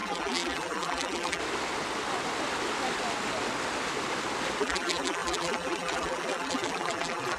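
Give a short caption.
Water of the Diana Memorial Fountain rushing steadily down its shallow granite channel, a continuous even flow.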